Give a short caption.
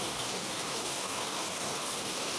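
Steady rain falling and pattering on surfaces, an even hiss of countless drops without thunder and without any change in strength.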